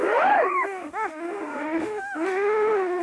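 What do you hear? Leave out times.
A litter of two-day-old German Shepherd puppies crying and whining, many high-pitched cries overlapping and rising and falling in pitch.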